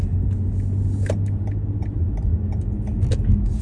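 A car driving, heard from inside the cabin: a steady low engine and road rumble, with scattered light clicks and rattles.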